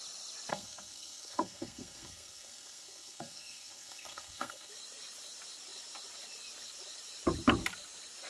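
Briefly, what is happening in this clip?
Steady high insect chirring in the forest, with scattered sharp knocks and taps.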